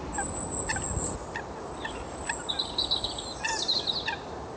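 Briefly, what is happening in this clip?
Little grebes calling: short high calls and sharp ticks.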